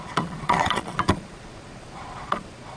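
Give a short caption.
Handling noise.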